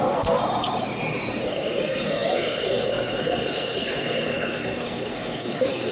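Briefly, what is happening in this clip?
Electric nail drill running steadily with a thin high whine as its bit files a fingernail into shape.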